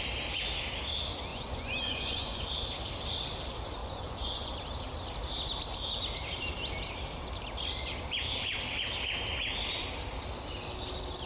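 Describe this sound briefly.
Songbirds singing throughout, with rapid trills and short high chirps coming and going, over a steady low background noise.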